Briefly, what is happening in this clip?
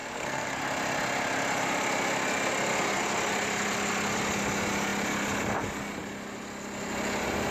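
Multifuel diesel engine of a 1983 AM General M49A2C 6x6 tanker truck running at a steady idle.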